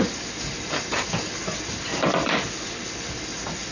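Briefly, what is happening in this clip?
Knocks and clatter from food being arranged on a serving platter with a knife.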